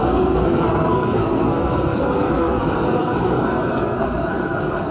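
Subway train running through the station: a steady loud din with faint whining tones that slowly fades near the end.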